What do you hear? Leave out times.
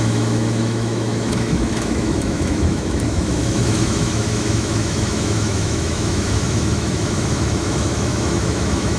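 Cockpit of a Beechcraft King Air 200: the twin turboprop engines and propellers give a steady drone on final approach.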